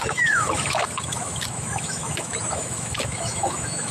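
Gill net being pulled in by hand over the side of a wooden outrigger boat, water dripping off the mesh, with light knocks and ticks against the hull over low lapping water. A short falling whistled note sounds about half a second in.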